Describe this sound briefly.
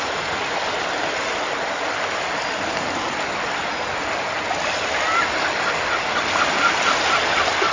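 Steady rushing shoreline noise of water and wind, with a few faint bird calls.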